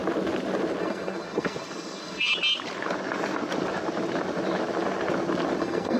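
Mokwheel Upland Plus e-bike's electric horn giving two short beeps about two seconds in, over the steady rumble and hum of the fat-tire e-bike riding along a dirt trail.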